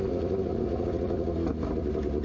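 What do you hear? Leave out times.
BMW S1000R sport motorcycle's inline-four engine, heard from the rider's own bike.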